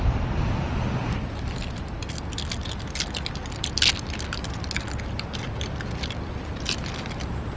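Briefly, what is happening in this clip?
Plastic cough-drop bag crinkling and crackling as it is handled and pulled open.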